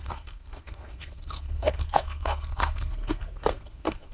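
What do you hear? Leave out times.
Close-miked chewing of a mouthful of food: many crisp, irregular crunches and wet mouth clicks over a low rumble, in bursts that thicken and thin as she eats.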